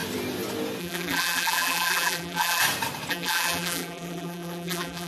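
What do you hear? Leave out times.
A 3-ton manual chain block being hauled, its chain running through the hoist and rattling in repeated short bursts with quieter pauses between pulls.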